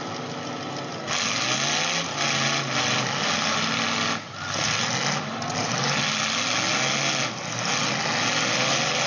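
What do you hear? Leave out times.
Several demolition derby cars' engines revving hard, rising and falling in pitch again and again as the cars push and ram each other, over a steady din of crowd and engine noise.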